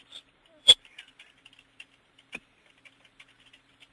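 Computer keyboard typing: a quick, irregular run of keystrokes, with one louder click about a second in and another a little after two and a half seconds.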